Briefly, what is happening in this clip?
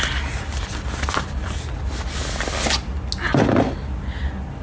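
Rustling and handling as a soft knit wrap is unfolded and shaken out.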